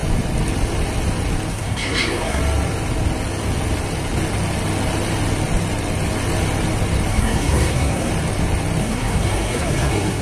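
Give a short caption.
Electric embroidery sewing machine running steadily, its needle stitching rapidly through the fabric, with a steady low motor hum.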